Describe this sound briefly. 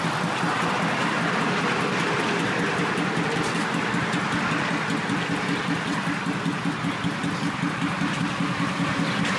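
V-twin cruiser motorcycle engine running at low speed as the bike rolls slowly around and comes closer.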